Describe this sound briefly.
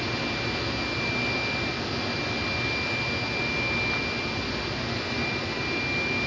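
A steady machine drone.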